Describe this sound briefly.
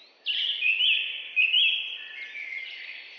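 Songbirds singing: phrases of short, clear whistled notes, several birds overlapping, over a faint steady background hiss.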